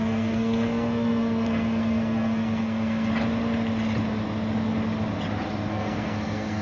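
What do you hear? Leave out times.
Tracked excavators' diesel engines running on a construction site, with a steady whining tone over them and a few scattered metallic clicks and knocks.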